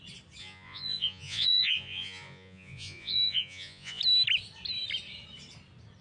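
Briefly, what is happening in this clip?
A caged prenjak, a small rufous-capped songbird, calling over and over.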